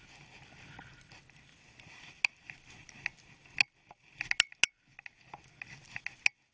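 Skis running through deep powder snow, a steady rushing hiss, with many sharp clicks and knocks that come thickest in the middle, where the rush drops away briefly a few times.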